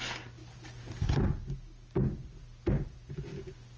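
Tarot cards being knocked against a tabletop: four short knocks at uneven spacing, about a second apart.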